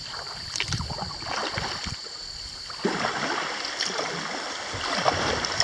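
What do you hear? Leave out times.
Kayak paddle strokes dipping and splashing in river water at a steady pace, over a steady high insect buzz.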